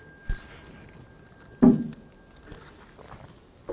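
A metal Buddhist ritual bell struck once about half a second in, ringing on in high, clear tones. A little over a second later comes a single loud, dull thump, and a faint click near the end.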